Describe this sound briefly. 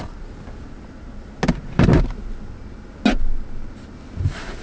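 Objects being handled: scattered clicks, knocks and rustles.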